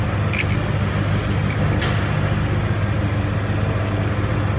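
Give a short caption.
A steady low hum with a few sharp metallic clicks and knocks from hand tools working at the open cylinder head of a diesel engine.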